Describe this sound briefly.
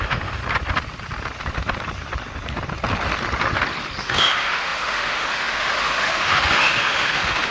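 Motorboat underway on a lake: wind on the microphone and rushing water hiss over the boat's rumble.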